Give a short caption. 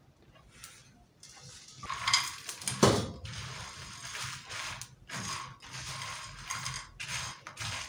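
Dry whole spices, mainly dried red chillies and coriander seeds, being stirred with a spoon in a nonstick frying pan during dry roasting. The spices rattle and scrape in many quick, irregular clicks.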